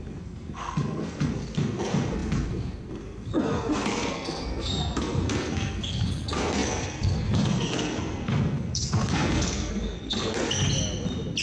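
Squash rally: the rubber ball knocked by rackets and thudding off the court walls, with short high squeaks of shoes on the wooden floor between the hits.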